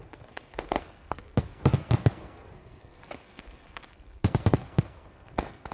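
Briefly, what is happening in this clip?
Luigi Di Matteo professional fireworks display.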